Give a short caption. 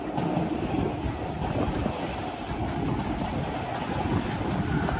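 A JR Kyushu BEC819-series battery-electric train running along the track, heard from inside the front of the train.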